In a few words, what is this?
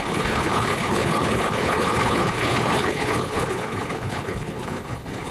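road traffic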